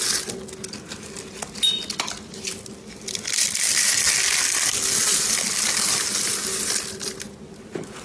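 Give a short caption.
Dry rolled soap curls crunching and crumbling as a hand squeezes bunches of them.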